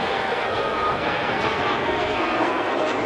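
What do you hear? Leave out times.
Jet engine noise from a formation of four JASDF F-15 twin-engine fighters flying past.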